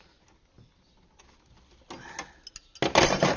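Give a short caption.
Steel wrenches clicking and clinking against brass flare nuts on copper refrigerant pipes, with scattered taps and scrapes as the fittings are worked.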